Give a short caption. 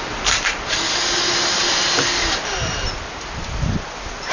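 Power drill running in three spells.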